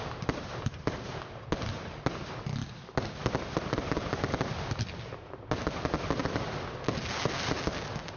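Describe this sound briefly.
Royal Fireworks aerial fireworks firing in rapid volleys.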